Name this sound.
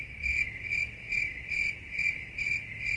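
cricket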